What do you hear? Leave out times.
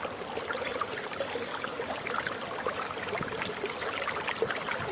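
Water flowing and splashing steadily over a waterfall.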